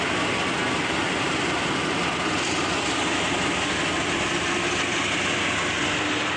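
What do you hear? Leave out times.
KAI CC 206 diesel-electric locomotive running under power as it hauls a passenger train slowly past, a steady engine and rolling-stock noise.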